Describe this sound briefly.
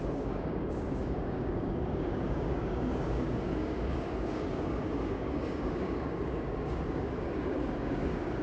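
R62A subway train pulling into the station and braking to a stop, with a loud, steady rumble of wheels on rail.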